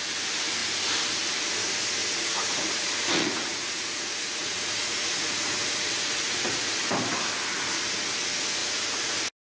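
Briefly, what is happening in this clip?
Profile wrapping machines running on a factory floor.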